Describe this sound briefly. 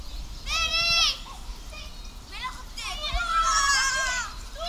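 A group of children shouting and shrieking at play.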